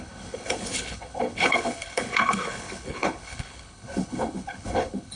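A vintage walnut-veneered wooden coffee grinder being handled: scattered light knocks and clicks as its small wooden drawer is slid into the box and the metal hopper top is worked, with a short rustle near the end.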